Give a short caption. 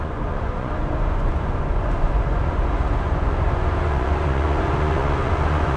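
Supercharged V8 of a BMW Alpina B7 pulling at full throttle, heard from inside the cabin over road noise, rising slowly in pitch toward about 5,000 rpm. The engine is freshly rebuilt and recently broken in.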